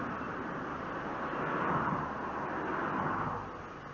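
Street traffic: a car driving past, its rushing noise swelling twice and fading away near the end.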